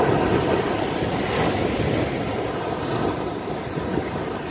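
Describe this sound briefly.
Mediterranean surf breaking on a sandy beach and washing up the shore.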